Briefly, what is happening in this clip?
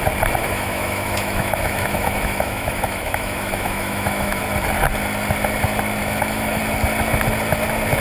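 Motorcycle engine running steadily while riding a gravel road, its pitch dipping and climbing again a few times with throttle and gear changes. Scattered sharp clicks and knocks come from the rough surface.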